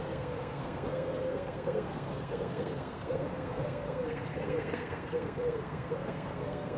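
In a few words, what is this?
dove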